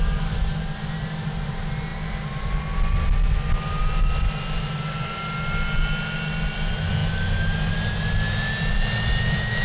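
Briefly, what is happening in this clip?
Rolls-Royce Spey turbofan of a Hawker Siddeley Nimrod MR2 spooling up, heard close to its intake: a steady low rumble under a high-pitched whine that climbs slowly and gets louder.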